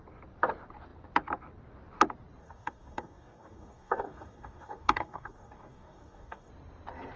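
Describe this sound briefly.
Small wrench clicking and clinking on a car battery terminal nut as it is tightened: about a dozen sharp, irregular metal clicks.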